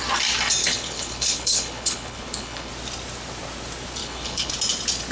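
Quick runs of small clicks and rattles as the screw cap of a small bottle is twisted open, in two spells, the second near the end. A dull knock comes just before the end.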